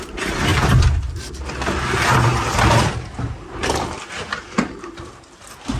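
Footsteps scuffing and crunching on a debris-strewn floor, irregular, with a sharp click a little before five seconds in.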